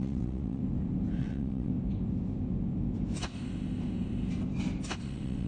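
Cold welding machine's tungsten needle striking pulsed arcs on the joint of two metal rods: two sharp cracks about a second and a half apart, with a faint hiss between them, over a steady low hum.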